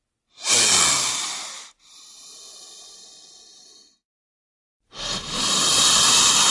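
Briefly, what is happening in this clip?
Bull snake hissing: two loud, forceful hisses, each followed straight away by a longer, softer hiss.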